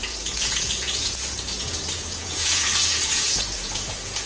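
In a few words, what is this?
frying food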